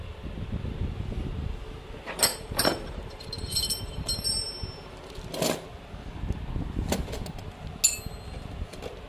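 Steel masonry drill bits and chisels clinking against each other as they are picked up and handled: a handful of light metallic clinks, some with a short ring, over a low rumble of handling noise.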